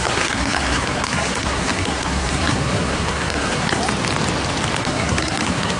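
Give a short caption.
Light rain falling, heard as irregular sharp ticks of drops landing close to the microphone over a steady low rumble.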